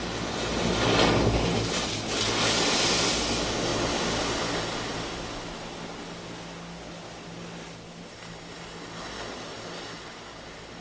BoulogneSur Mer-Sea wall
Surf resonating in a pipe through the sea wall